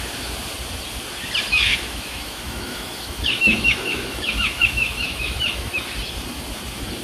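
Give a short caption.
Wild songbirds in woodland: short high chirps.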